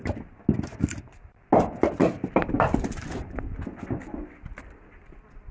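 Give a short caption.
Firewood logs thrown down from a pickup truck's bed, landing on a log pile on concrete in a series of wooden clunks and knocks.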